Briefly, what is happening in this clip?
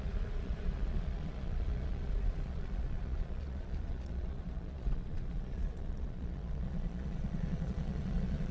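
An old Ford with a double-clutched manual gearbox, running steadily at cruising speed with road noise.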